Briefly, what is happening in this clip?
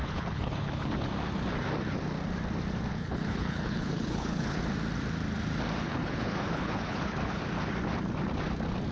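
Go-kart engine running steadily at racing speed, recorded on board the kart.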